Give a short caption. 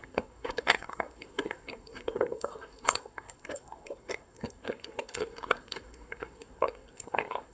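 Close-miked chewing of raw honeycomb and tapioca pearls.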